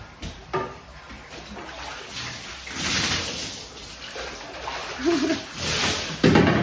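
Water poured over a person from a handheld washbasin, splashing down onto a wooden deck floor twice.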